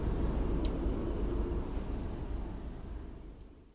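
Steady outdoor rumble and hiss, fading out over the last second.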